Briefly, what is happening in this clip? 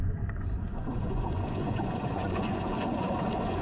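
Underwater ambient noise picked up by a diving camera in its housing.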